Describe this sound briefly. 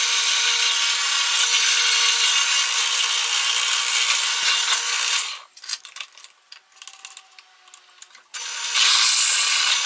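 Bench drill press boring through steel: the bit cutting with a steady, high, hissing sound over the hum of the motor.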